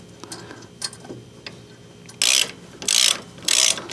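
Hand ratchet wrench running a bolt in, with faint clicks at first. From just past halfway come four quick ratcheting bursts, one on each back stroke of the handle.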